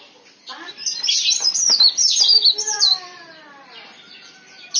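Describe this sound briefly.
A cikrak daun, a small leaf warbler, singing in full voice.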